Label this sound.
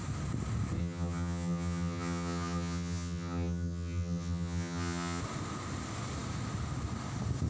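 ocean waves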